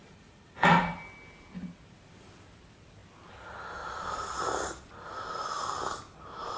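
A sharp clink of tableware with a brief ring about half a second in. Then three long, airy slurps as hot green tea is sipped from a small cup.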